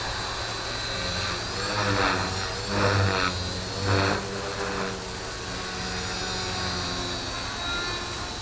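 Align T-Rex 450 Pro electric RC helicopter heard from a distance: a steady rotor drone, with three short surges in the middle where the pitch bends up and down.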